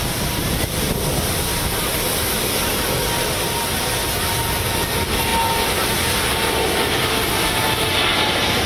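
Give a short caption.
Jet aircraft engine noise on an airport apron: a steady rumble with a thin, high whine that slowly falls in pitch.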